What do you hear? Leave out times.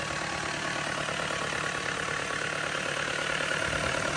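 FAW 498 four-cylinder turbo diesel engine running bare on a test stand during a test run.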